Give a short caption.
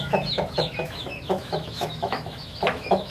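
Chickens clucking in a fast, steady run of short clucks.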